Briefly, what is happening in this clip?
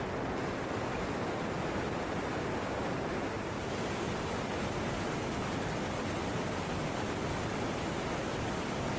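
Rushing white water of rapids in a rocky forest creek, a steady noise.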